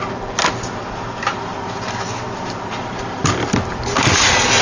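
Blister-carded Hot Wheels die-cast cars being handled: a few light plastic clicks, then rustling and clatter near the end as the cards are pulled out of a cardboard case.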